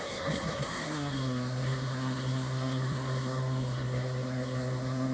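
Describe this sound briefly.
Portable fire pump engine idling.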